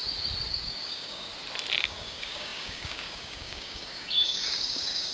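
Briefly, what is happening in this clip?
Wild birds calling in a forest: repeated high chirps and short trills from several birds.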